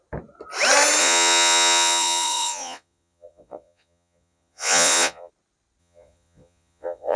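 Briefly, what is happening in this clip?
Electric screwdriver motor whirring in three runs.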